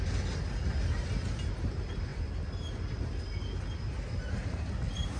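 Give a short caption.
Freight train of tank cars rolling past: a steady low rumble of steel wheels on the rails.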